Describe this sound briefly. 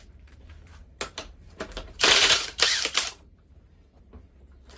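Impact wrench hammering in short bursts as it loosens bolts on the front cover of a Mazda 13B rotary engine: a few quick blips.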